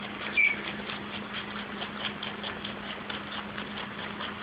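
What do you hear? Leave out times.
Flemish giant rabbit rapidly chewing parsley: a fast, steady run of small crisp crunching clicks, with a few louder crunches.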